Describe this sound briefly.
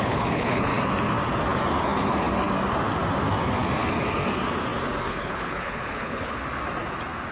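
Road traffic passing on a wet road.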